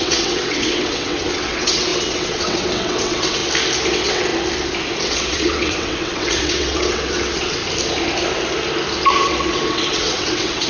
Vodopády v zahradě Kinských, Praha, Czechia - Vodárna Kinských
Zvuk oknem vodárenské stavby, která je součástí petřínských pramenů.